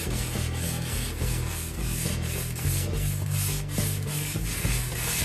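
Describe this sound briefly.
Hand sanding with a 120-grit sanding board, repeated back-and-forth strokes of sandpaper rasping over cured epoxy fairing compound to bring it flush with the hardwood trim.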